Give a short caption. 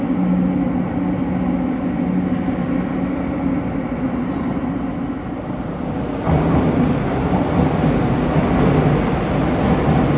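Madrid Metro train running out of an underground station, a steady rumble of wheels and motors echoing along the platform.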